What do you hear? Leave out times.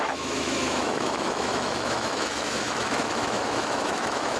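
Heavy wind rushing over the action camera's microphone on a moving Suzuki V-Strom 650 motorcycle, with the bike's V-twin engine running underneath. The engine note shifts in steps as the speed changes.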